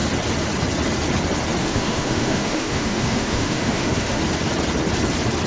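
Steady rushing noise of an aircraft's engine and the wind past it, an even hiss over a low rumble with no change.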